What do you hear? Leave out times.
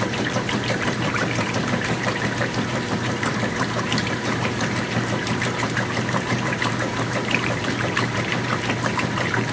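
KitchenAid top-loading washing machine in its agitate cycle, the agitator churning clothes through the water with steady sloshing. Under it runs a steady hum from the frequency converter that powers the machine.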